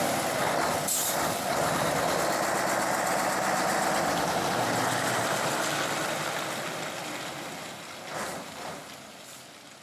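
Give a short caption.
Scania 143's V8 diesel engine running as the truck moves off and passes close by.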